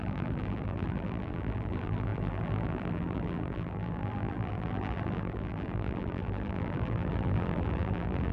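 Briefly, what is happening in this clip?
A single-engine propeller airplane's engine running steadily as the plane taxis, a continuous rumble with hiss and no breaks or changes.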